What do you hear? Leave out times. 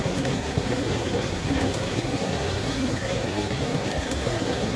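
Audi S5's 3.0 TFSI V6 idling steadily, heard from inside the cabin.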